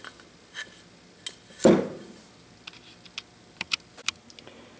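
Small metal parts being handled on a workbench: light, scattered clicks and ticks from the motor end bell, switch and screws, with one louder knock about one and a half seconds in.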